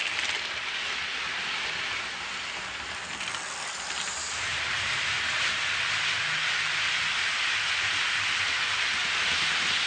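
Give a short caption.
HO scale model freight train running on ballasted sectional track.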